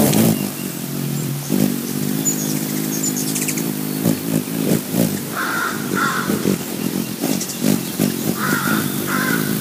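Low hum of a hummingbird's wings as it hovers at a hand-held feeder, with a crow cawing twice in pairs, about five and a half and eight and a half seconds in.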